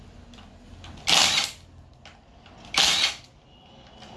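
A power tool running in two short bursts about a second and a half apart, spinning the nuts off the bus bars of a hybrid battery pack.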